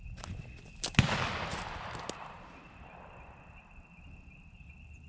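A single shotgun blast about a second in, close and loud, its report rolling away and fading over about a second. It is the shot taken at a doe, which those present judge a kill shot.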